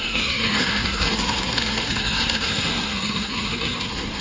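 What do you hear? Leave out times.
Electric RC helicopter's motor, gears and rotor whining steadily, heard from a camera on the airframe.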